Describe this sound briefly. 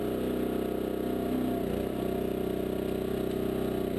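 Small gasoline engine of a 20-ton horizontal log splitter running steadily, its note dipping briefly several times as the hydraulic ram takes load splitting logs.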